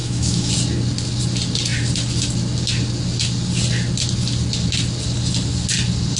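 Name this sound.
hands handling hair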